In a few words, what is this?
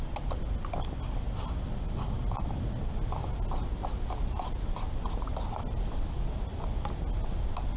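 spoon stirring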